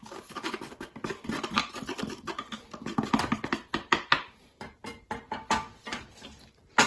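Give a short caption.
Cooked macaroni being tipped and picked by hand out of a plastic colander into a metal saucepan, with irregular clicks, taps and clatter.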